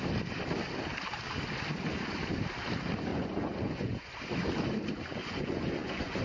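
Strong wind buffeting the microphone on a small sailboat under way, with water rushing and splashing along the hull beneath it. The wind rumble is the loudest part and rises and falls in gusts.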